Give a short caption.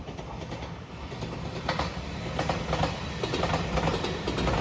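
JR Shikoku 8600 series electric limited express train passing.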